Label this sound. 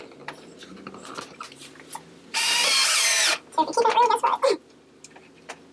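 drill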